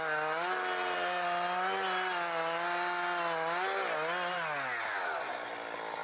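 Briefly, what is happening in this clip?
Two-stroke chainsaw cutting into the trunk of a standing tree to fell it.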